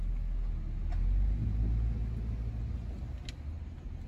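Car engine and road rumble heard from inside the cabin as the car rolls slowly through a parking lot, swelling a little over the first two seconds and easing after about three. A single sharp click about three and a half seconds in.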